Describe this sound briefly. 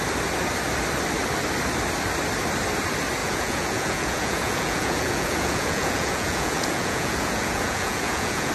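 Steady rush of a shallow river pouring over the low steps of a stepped riverbed, an even continuous splashing with no breaks.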